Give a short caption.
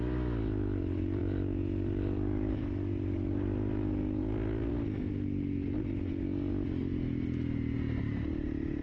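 Dual-sport motorcycle engine under way off-road, its pitch rising and falling as the throttle opens and closes through the gears.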